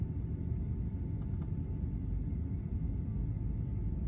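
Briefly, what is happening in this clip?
Jet airliner cabin noise while taxiing: a steady engine rumble with a steady whine running through it, heard from a window seat over the wing.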